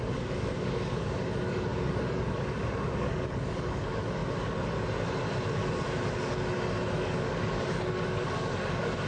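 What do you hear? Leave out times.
Claas Jaguar 950 self-propelled forage harvester at work chopping maize and blowing it into a trailer: a loud, steady engine and chopper drone with a steady whine.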